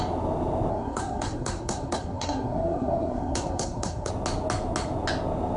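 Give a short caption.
Hand hammer striking a hot knife blade of forge-welded railroad spike and farrier's rasp on a chain-wrapped anvil.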